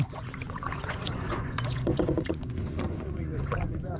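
Kayak paddle working the water: splashes and drips with light knocks of the paddle against the plastic hull as the kayak is turned. The loudest is a short clatter about two seconds in.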